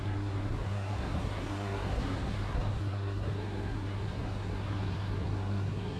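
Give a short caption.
Small waves washing onto a sandy shore, with wind on the microphone, over a steady low drone.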